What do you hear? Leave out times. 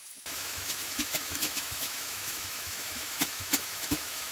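Chicken livers and onions sizzling in a frying pan.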